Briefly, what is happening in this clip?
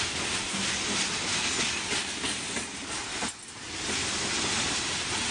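Open-top coal hopper cars of a slow freight train rolling past on steel rails: a steady rumble and rattle of wheels and car bodies.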